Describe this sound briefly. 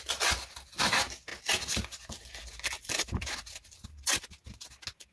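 Wide masking tape pulled off its roll in a long series of short, irregular rips and torn off as it is wrapped around a foam ball.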